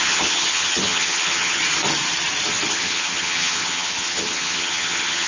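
Brinjal (eggplant) chunks frying in hot oil in a kadai with a steady sizzle, stirred with a steel ladle that scrapes against the pan now and then.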